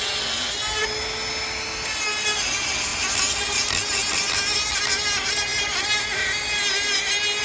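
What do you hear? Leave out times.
Handheld rotary tool with a sanding drum running at a steady high whine while sanding the cut edge of a wooden cutout, the rasping of the abrasive on the wood coming and going as it is worked along the edge.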